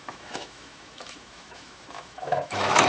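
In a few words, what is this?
sewing machine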